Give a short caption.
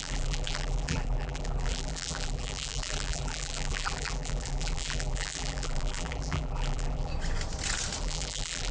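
Wrappers of 2020-21 Panini Contenders Basketball packs being torn open and crinkled by hand: an irregular run of short tearing and rustling sounds.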